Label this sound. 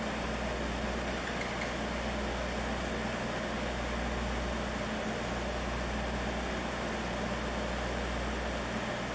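ship engine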